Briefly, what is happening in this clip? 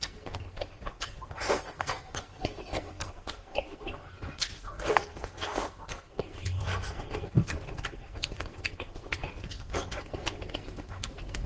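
Close-miked chewing of a mouthful of rice and curry eaten by hand, with many quick, irregular wet clicks.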